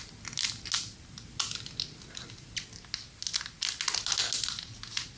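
Small plastic sachet crinkling in the hands as dry slime powder is tipped out of it, heard as faint, scattered crackles that come thicker about three and a half seconds in.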